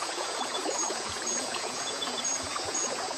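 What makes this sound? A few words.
river water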